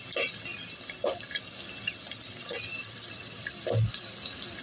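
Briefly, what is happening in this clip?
Half cakes (pieces of sweet dough) deep-frying in oil.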